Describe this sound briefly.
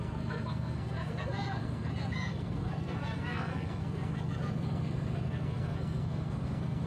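Boat engine idling steadily at the quayside, a constant low hum, with people talking over it.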